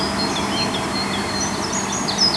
Rue Devant les Grands Moulins, Malmedy, Belgique - Morning birds, bells at 8 am.
Drone from the air conditionning, or electric?
Tech Note : SP-TFB-2 AB microphones → Sony PCM-M10.